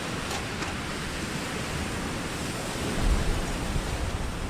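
Strong wind off the sea rushing steadily. Gusts buffet the microphone from a little past halfway.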